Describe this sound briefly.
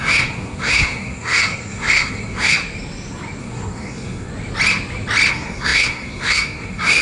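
Amazon parrot squawking.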